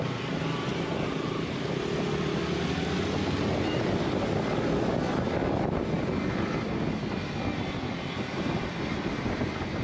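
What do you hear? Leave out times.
Yamaha R15M and surrounding motorcycles running in slow, crowded city traffic, a steady mix of engine and road noise.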